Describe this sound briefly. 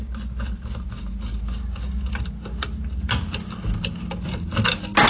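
Small metal clicks, taps and rattles of an old electrical receptacle being handled and its terminal screws worked loose with a screwdriver.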